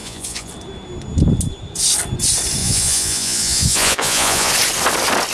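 Engine-cleaner spray hissing onto the engine bay in bursts: a short one about one and a half seconds in, then a longer, louder one lasting about two seconds from around three and a half seconds in.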